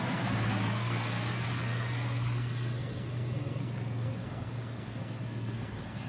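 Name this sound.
vehicle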